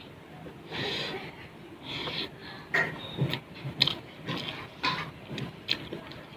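Close-up eating sounds: chewing and breathing, with a few short wet clicks and smacks, as rice and fried food are eaten by hand from a steel plate.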